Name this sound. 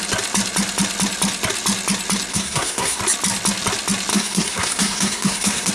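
stationary engine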